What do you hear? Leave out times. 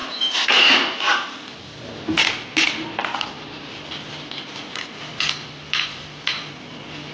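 Hand tools and metal motorcycle parts clinking and knocking while the exhaust and handlebar are being unbolted.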